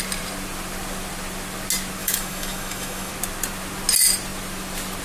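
Metal spoon clinking against glass bowls a few times as rose syrup is spooned from one bowl into another, the loudest clink about three and a half seconds in. A steady low hum runs underneath.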